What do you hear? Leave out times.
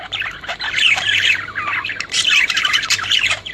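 Budgerigars chattering.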